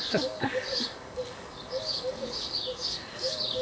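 Garden birds calling: short high chirps repeated all through, over a faint low note that comes and goes. A brief laugh and a few small clicks sound in the first half-second.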